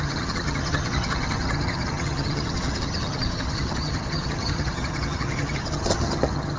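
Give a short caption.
Steady outdoor noise, mostly a low rumble of wind on the microphone.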